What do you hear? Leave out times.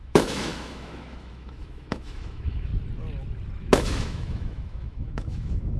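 Consumer aerial fireworks firing shot by shot: a small sharp launch pop.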